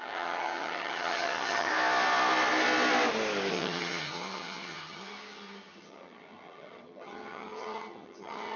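A small racing car's engine at high revs, growing louder as the car comes up the hill and peaking about two and a half seconds in. The engine note then drops steeply with two brief jumps back up, fades, and climbs again near the end as the car accelerates on.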